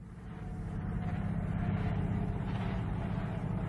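A vehicle engine running steadily at a low, even pitch, fading in over the first second.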